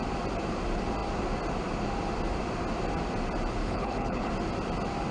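Steady cabin noise of a car driving at walking pace through a flooded street: an even low rumble with a hiss over it.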